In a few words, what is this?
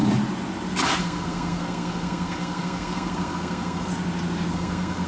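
cupboard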